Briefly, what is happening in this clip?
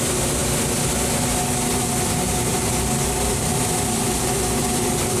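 Steady mechanical hum with a few held tones over a broad hiss. It runs unbroken at one level, as from fans or other running machinery.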